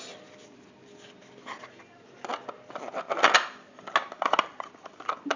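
Hard 3D-printed plastic puzzle pieces clicking and scraping against each other as a panel is handled and fitted into the box: scattered sharp clicks and rubbing, busiest from about two and a half seconds in.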